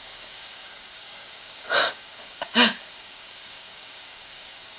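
A person's two short breathy bursts of laughter through the nose and mouth, a little under a second apart, the second with a little voice in it.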